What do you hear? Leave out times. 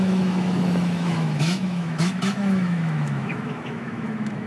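1977 Datsun 280Z's straight-six with a straight-pipe exhaust, heard from inside the cabin while driving.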